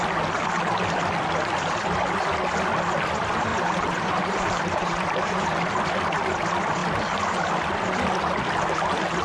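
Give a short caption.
Steady running water, an unbroken rushing and trickling like a stream, with a faint low steady tone underneath.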